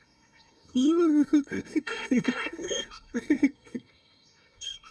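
High-pitched, childlike non-word vocal sounds (babbling, squeals and gliding 'ooh'-like calls) from a costumed Teletubby character, starting about a second in and dying away near the fourth second. Faint bird chirps run behind.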